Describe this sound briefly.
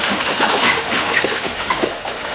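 Wooden animal-drawn cart rolling along a rough dirt road, a continuous dense rattle and clatter of wheels.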